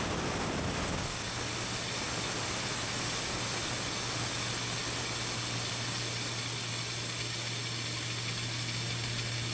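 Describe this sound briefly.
Pressurized nitrogen from a pressure test hissing out of an AC unit's suction-line service valve through a core remover, blowing trapped compressor oil out of the line.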